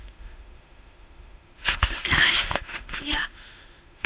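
Knocks and rubbing from a handheld action camera being handled close to its microphone, loudest about two seconds in, over a low rumble. A man's voice comes in near the end.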